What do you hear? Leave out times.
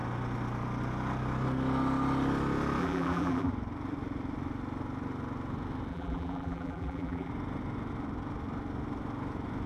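Kawasaki KLR650's single-cylinder four-stroke engine running as the motorcycle is ridden along a country road.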